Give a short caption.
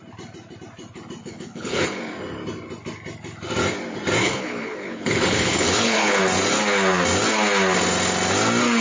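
Kawasaki Ninja RR's 150 cc two-stroke single idling through its stock exhaust with the baffles gutted out (dibedel). It is blipped a few times.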